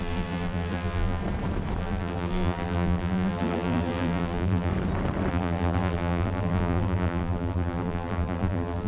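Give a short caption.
DJI Phantom 2 quadcopter's electric motors and propellers buzzing steadily in flight, heard close up from the drone itself. The pitch drifts up and down slightly as the motors adjust, with wind noise on the microphone.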